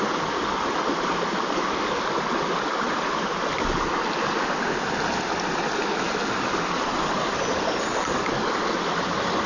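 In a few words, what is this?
stream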